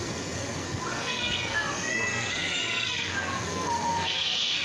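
Cats yowling at each other in a fight standoff. A long wavering yowl starts about a second in and rises and falls in pitch, and a second, higher yowl starts near the end.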